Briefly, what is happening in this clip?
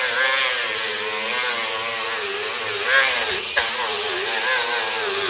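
Pneumatic right-angle grinder with a small abrasive disc whining at high speed against the metal of a vise, its pitch wavering under load.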